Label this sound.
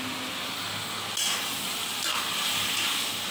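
frying pan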